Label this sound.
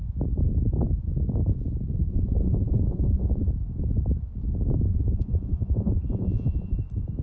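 wind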